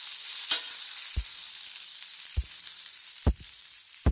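Cooked rice being stirred with a steel spoon in a metal pan of hot coconut-oil tempering: a steady sizzling hiss, with a few dull knocks of the spoon against the pan about once a second.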